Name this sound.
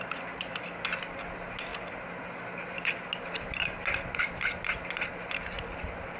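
spoon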